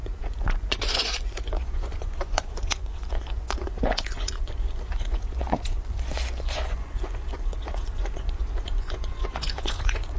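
Close-miked eating sounds: a sip from a glass near the start, then bites into a soft filled bread bun and chewing, with many small wet mouth clicks and smacks. A steady low hum sits underneath.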